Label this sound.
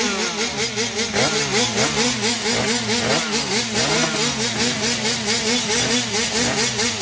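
moped engine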